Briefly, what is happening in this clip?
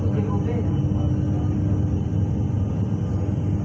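Z 20500-series (Z2N) electric multiple unit's traction equipment running over a steady rumble and hum.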